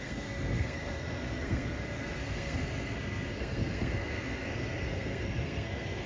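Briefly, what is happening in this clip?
Private jet's engines running as it rolls along the runway.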